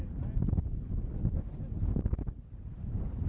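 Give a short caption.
Wind buffeting a raft-mounted camera's microphone in uneven gusts, over the steady rush of fast river water around an inflatable raft.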